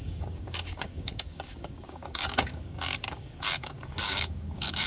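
Socket ratchet with a 10 mm socket, set to loosen, clicking in short runs as it backs out bumper screws; the clicking gets busier from about halfway in.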